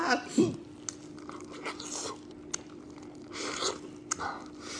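A man chewing and biting into pieces of chewy stir-fried chicken, with scattered crunches and wet mouth clicks, over a faint steady hum.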